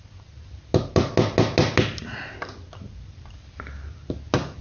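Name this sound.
screwdriver tapping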